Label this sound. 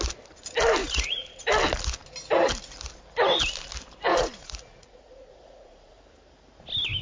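blows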